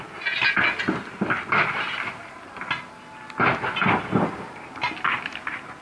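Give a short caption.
A long steel pry bar clanking and scraping against rock as it levers at a broken quarry face, in irregular clusters of knocks and clatter with a short metallic ring.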